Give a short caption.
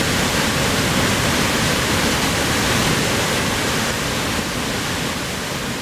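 Karst spring in full flood gushing from the rock as a white-water torrent.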